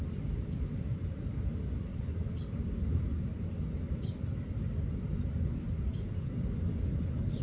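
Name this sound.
ambient rumble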